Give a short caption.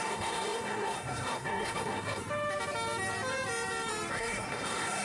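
Bus 'telolet' horn, a multi-tone electric horn playing a tune of quickly changing notes, several tones sounding together without a break.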